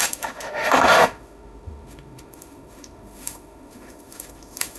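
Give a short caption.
Chopsticks and a metal spoon clattering against a wooden tray and a ceramic bowl.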